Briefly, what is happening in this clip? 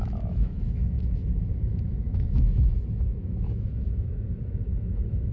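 Steady low road and tyre rumble inside the cabin of a moving 2023 Tesla electric car.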